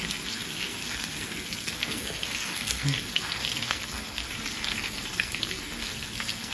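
Chicken pieces frying in oil in a skillet: a steady, faint sizzle with small crackles as the browned pieces are turned with a fork. One brief low bump comes about three seconds in.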